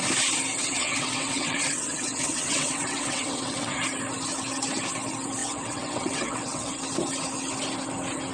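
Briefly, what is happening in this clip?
Spiced tomato and potato masala frying in a pan: a steady hiss and hum.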